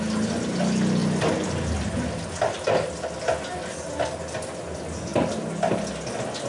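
Chicken simmering in a covered frying pan, a steady watery hiss and bubbling. Several sharp clinks and knocks sound over it.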